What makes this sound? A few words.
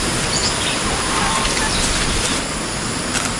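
outdoor ambience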